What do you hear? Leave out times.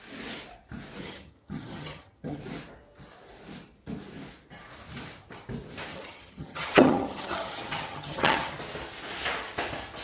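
A brush scrubbing white glue onto a wooden OSB subfloor in short, irregular strokes.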